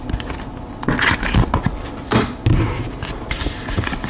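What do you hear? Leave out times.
Trading cards handled by hand: light sliding and rustling of cards with several sharp clicks and taps as cards are set down and picked up.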